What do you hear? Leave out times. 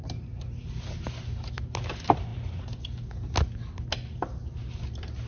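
Small metal clicks and taps as a 10 mm open-end wrench is repeatedly repositioned on a car battery's positive terminal clamp nut, loosening it a little at a time.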